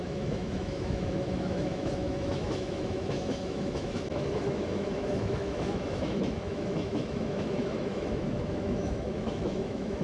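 The Train Jaune, a metre-gauge electric mountain train, running along the line: a steady rumble of wheels on rail with a constant hum over it and a few light clicks from the track.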